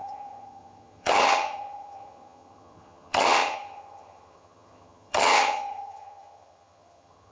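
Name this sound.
pistol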